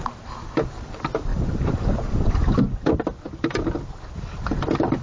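Knocks and taps on the wooden deck and hull of a small fishing boat, several in quick succession about three seconds in and again near the end, over wind buffeting the microphone and water moving against the hull.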